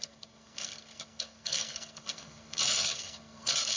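Small plastic LEGO race car wheels rolling across a flat surface as the toy is pushed back and forth: a rasping rub in three short runs, the longest and loudest about three seconds in.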